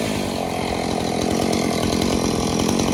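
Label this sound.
chainsaw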